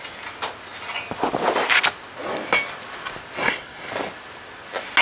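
Metal parts of a Vector 3 3D printer frame being handled and fitted together: a string of light clicks and knocks with some rustling, then a louder clink that rings briefly about five seconds in.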